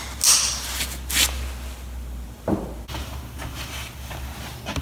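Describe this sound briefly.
Woodworking shop sounds: scattered knocks and clatter of wood and tools.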